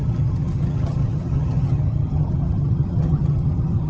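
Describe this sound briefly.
A car on the move: a steady low rumble of engine and road noise.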